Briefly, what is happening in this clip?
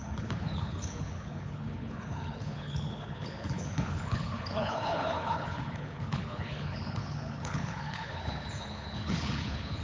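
Gym ambience: players' voices and chatter in a large hall, with a ball bouncing and hitting the sport-court floor as sharp knocks scattered throughout, and short high squeaks.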